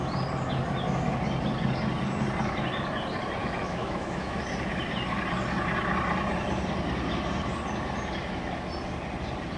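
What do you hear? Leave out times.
Class 46 'Peak' diesel locomotive D182 accelerating away hard.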